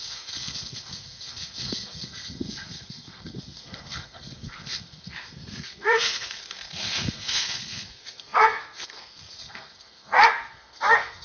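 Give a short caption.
Dogs running and scuffling through dry fallen leaves as they play chase.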